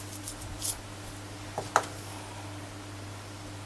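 Salt shaken from a small glass salt shaker over a tomato slice: a few faint light ticks in the first second, then a sharper click about two seconds in, over a steady low hum.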